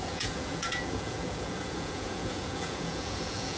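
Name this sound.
background noise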